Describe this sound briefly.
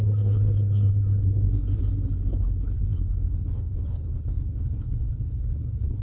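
Porsche 911's flat-six engine running steadily at low revs as the car rolls slowly, heard from inside the cabin as a deep drone with a few faint clicks and rattles.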